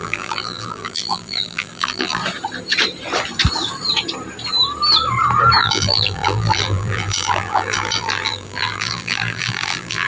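Belgian Malinois eating from a stainless steel bowl: irregular crunches and clicks as it chews kibble and carrot. Small birds chirp faintly in the background.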